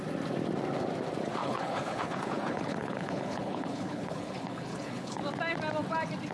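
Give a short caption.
Water sloshing and splashing as a person swims through a pond.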